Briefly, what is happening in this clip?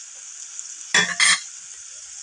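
Onion and spice masala sizzling steadily in oil in a steel kadai.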